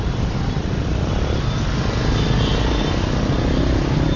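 Busy city street traffic: a steady wash of motorbike and car engines and tyre noise, with one engine note rising about three seconds in.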